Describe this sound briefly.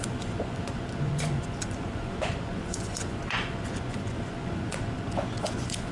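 Wrapper of a Prizm basketball card pack crinkling as it is handled and torn open.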